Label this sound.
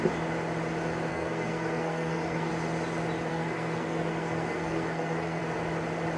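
microwave oven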